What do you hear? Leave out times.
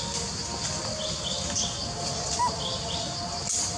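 Forest ambience: small birds chirping in short repeated notes over a steady high-pitched hiss.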